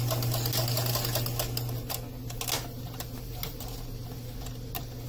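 Electric sewing machine stitching: a fast, even needle clatter over a steady motor hum, which dies down about one and a half seconds in, leaving a few separate clicks.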